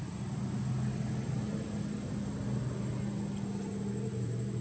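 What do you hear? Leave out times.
Steady low engine hum, like a motor vehicle running, its pitch drifting slightly, with a faint steady high-pitched tone above it.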